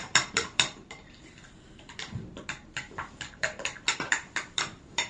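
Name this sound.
spoon and bowl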